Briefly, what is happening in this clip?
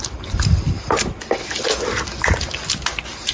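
Wooden spoon stirring thick cheese dip through shredded chicken in a slow cooker crock: wet squelching, with scattered sharp knocks of the spoon against the crock.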